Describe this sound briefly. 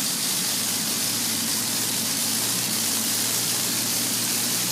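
Rolls-Royce Merlin liquid-cooled V-12 aero engine on a test stand, running through open stub exhausts.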